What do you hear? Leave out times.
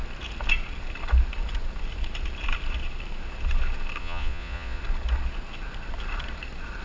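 Mountain bike riding over loose, rocky ground: tyres crunching on gravel and stones and the bike rattling with each bump, over irregular low rumbling thumps on the camera's microphone.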